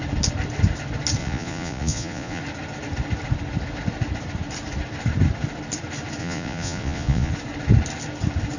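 Philippine peso coins clinking and clicking as they are picked up, sorted and stacked by hand, over a steady low hum.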